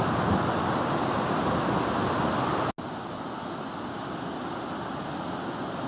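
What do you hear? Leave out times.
Fukuroda Falls, a large tiered waterfall, rushing in a steady, loud roar of falling water.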